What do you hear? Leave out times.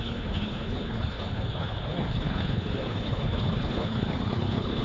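Motorcycle engine running at low speed while the bike creeps through dense stop-and-go traffic, its pitch wavering slightly, over a steady wash of surrounding traffic noise.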